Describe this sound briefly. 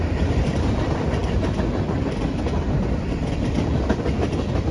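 Cars of a mixed freight train rolling past: a steady, unbroken rolling noise of steel wheels on the rails.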